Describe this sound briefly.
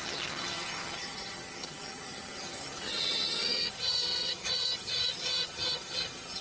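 Honeybee queen piping in the hive.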